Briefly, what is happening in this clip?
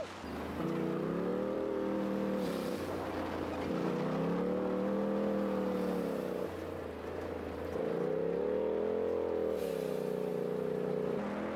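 Straight-piped 2018 Polaris RZR Turbo S's turbocharged twin-cylinder engine, heard from the cab while driving.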